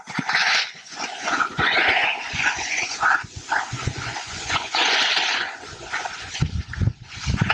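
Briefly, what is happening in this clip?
Skis carving and scraping on snow in a run of quick, short-radius turns, making repeated swishing scrapes.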